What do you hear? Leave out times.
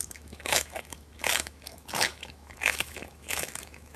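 A person eating close to the microphone.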